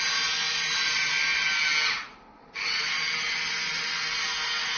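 Electric slew motor and gears of a 1/14 Jamara Liebherr RC excavator, a Huina replacement motor, whirring as it turns the upper body. It stops briefly about two seconds in, then starts again.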